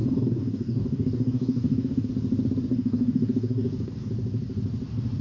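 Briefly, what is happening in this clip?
Several motor scooters and motorcycles running slowly close by, their engines making a steady low drone.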